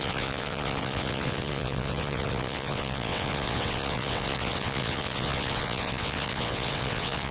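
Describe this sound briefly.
Motorcycle engines idling in a slow traffic queue, with the steady rumble of city traffic around them.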